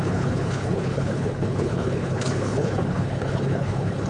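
Bass boat's outboard motor running steadily at idling speed, a low even hum. Two faint ticks come through, one about halfway and one near the end.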